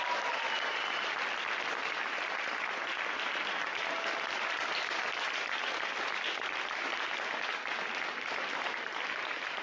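Audience and performers applauding: dense, steady clapping.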